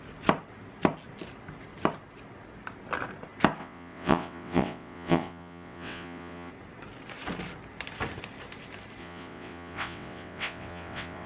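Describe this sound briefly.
Kitchen knife cutting through a Korean zucchini and knocking on a wooden cutting board.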